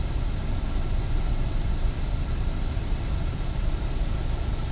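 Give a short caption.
Steady low rumble with a hiss above it and a faint steady hum, unbroken throughout.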